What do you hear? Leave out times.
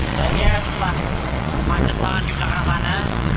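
Motor-scooter engines running close by in slow town traffic, over a constant low rumble of wind on a moving bicycle-mounted microphone.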